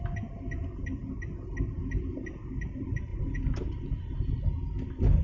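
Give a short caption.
Car cabin noise while driving: steady engine and road rumble with a few knocks.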